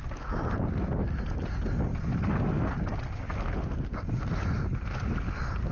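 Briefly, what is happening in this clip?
Mountain bike descending a dirt trail at speed: wind buffeting the rider-mounted camera's microphone in a continuous rumble, with tyre noise and scattered knocks and rattles from the bike over rough ground.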